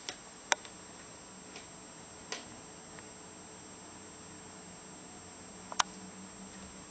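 Steady room hiss with a faint high whine, broken by a handful of short sharp clicks or taps, the loudest about half a second in and again about five and a half seconds in.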